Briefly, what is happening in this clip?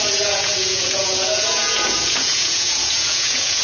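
Cut okra sizzling as it fries in a little oil in a steel kadhai, with a steady hiss.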